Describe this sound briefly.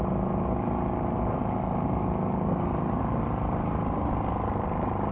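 Stock garden tractor engine running steadily under load while pulling a weighted sled down the track.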